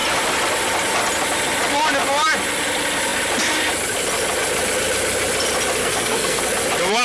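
Engine of an old vintage truck idling steadily, with voices over it.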